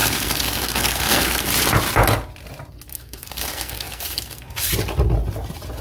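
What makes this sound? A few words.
plastic bag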